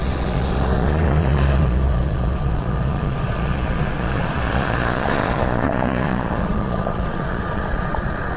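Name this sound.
road traffic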